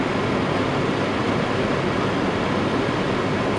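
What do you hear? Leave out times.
Steady road noise inside a moving car's cabin: engine and tyres running on wet asphalt at an even speed.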